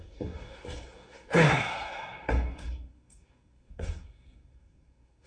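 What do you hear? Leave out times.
A few dull thumps and knocks.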